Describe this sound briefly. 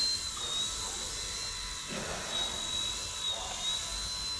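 Eachine E129 RC helicopter flying.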